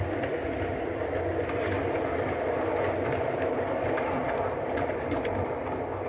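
O gauge model tank locomotive and its coaches running on the track: a steady rumble from the motor, gears and wheels on the rails that grows louder about one and a half seconds in, with a few light clicks.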